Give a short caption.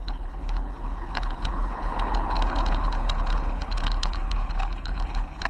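Wind buffeting and road rumble picked up by a handlebar-mounted camera on a moving bicycle.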